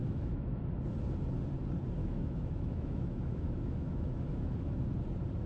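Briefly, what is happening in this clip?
Steady low drone of a car driving at highway speed, heard from inside the cabin: engine and tyre noise on a wet road, unchanging throughout.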